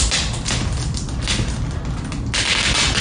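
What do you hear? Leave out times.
Clear plastic bag crinkling as it is pulled and worked loose around a cardboard box.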